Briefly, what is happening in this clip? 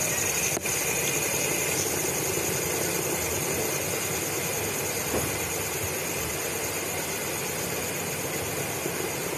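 Steady hum and hiss of a running machine with a faint high whine.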